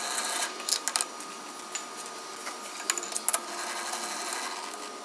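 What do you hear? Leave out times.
Hafco centre lathe at work threading a long high-tensile steel bolt: the machine runs with a steady whine, broken by metallic clinks and knocks.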